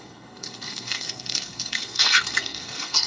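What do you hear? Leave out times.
Foil wrapper of a 2020 Bowman baseball card pack crinkling as it is torn open.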